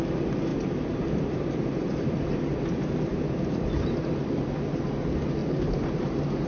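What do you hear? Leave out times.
Steady cabin noise of an Airbus A320 taxiing after landing: the engines running at idle, a constant hum with a low drone and a higher steady tone.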